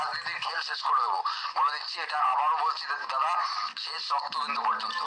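Speech only: a person talking steadily, the voice thin with little low end.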